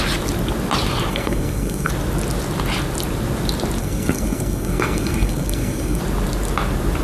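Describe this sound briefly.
Fork clicking and scraping against a food box while picking up food: about seven sharp, irregularly spaced clicks.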